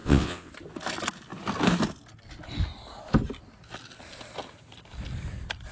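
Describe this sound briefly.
Hands rummaging through a fabric tackle bag: rustling with scattered sharp clicks and knocks of gear shifting inside.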